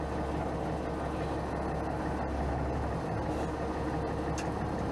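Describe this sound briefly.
International Harvester 1066 tractor's six-cylinder diesel engine running steadily at low speed, heard from inside the cab, with a couple of light clicks.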